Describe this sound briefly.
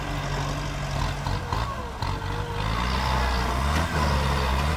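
Diesel engines of two bladed farm tractors working under load as they push soil and tree stumps, engine speed rising and falling repeatedly, with occasional knocks.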